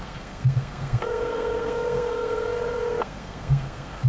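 Mobile phone ringback tone heard from the handset while an outgoing call rings: one steady low beep lasting about two seconds, starting about a second in. A few soft knocks from the phone being handled come before and after it.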